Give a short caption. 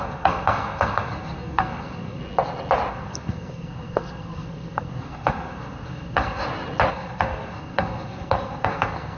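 Chalk tapping on a blackboard while words are written by hand.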